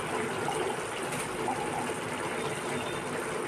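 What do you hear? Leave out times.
Noodles simmering in broth in a steel kadai on a gas burner: a steady bubbling hiss.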